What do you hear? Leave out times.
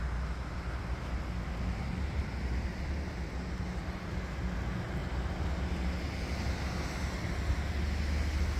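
Road traffic with a heavy vehicle's engine running close by.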